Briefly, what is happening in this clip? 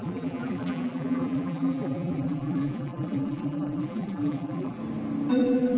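Tram running along the rails, heard from inside at the front: a steady rumble of wheels on track.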